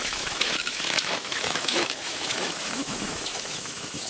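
Cross-country skis, poles and a pulk sled crunching and crackling over dry snow at about −27 °C: a dense run of small, irregular crackles, easing off slightly toward the end.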